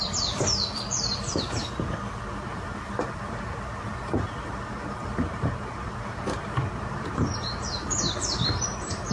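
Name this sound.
songbird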